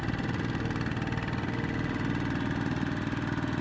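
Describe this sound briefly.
Single-cylinder diesel engine of a two-wheel walking tractor running steadily under load as it strains to pull a loaded rice trailer out of deep mud.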